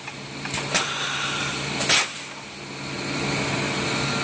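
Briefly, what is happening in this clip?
Cable tray mesh welding machine running.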